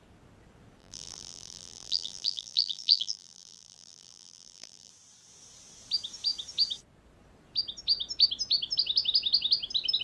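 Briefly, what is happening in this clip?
European goldfinches calling: short bouts of quick, high twittering chirps, about seven in all.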